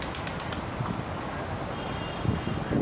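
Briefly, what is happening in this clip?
Wind blowing on the microphone.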